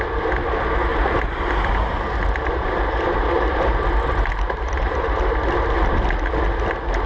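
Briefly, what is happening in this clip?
Steady wind rush buffeting an action camera's microphone on a road bike at about 45–48 km/h, with a deep continuous rumble underneath.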